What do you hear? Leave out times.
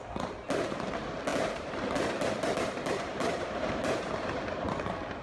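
Fireworks display.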